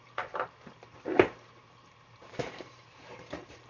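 Handling and opening a packed cardboard box of bagged fishing baits: scattered light knocks and rustles, with one sharper knock about one and a half seconds in.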